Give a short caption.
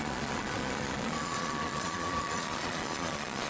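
TCM horizontal hydraulic baler running: a steady machine hum with a fainter, higher steady whine over it.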